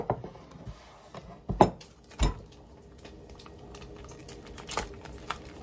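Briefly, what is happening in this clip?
Kitchen work: dishes, pots and cutlery clinking and knocking again and again.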